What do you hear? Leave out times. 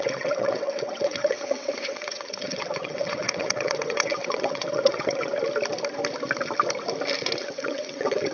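Scuba divers' exhaled bubbles rushing and gurgling from their regulators underwater, swelling in surges, over a steady hum.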